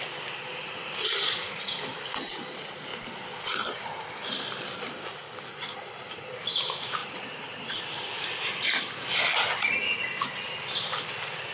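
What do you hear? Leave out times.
Outdoor ambience among trees: a faint steady hiss with scattered short rustles and snaps, and a few brief high chirps.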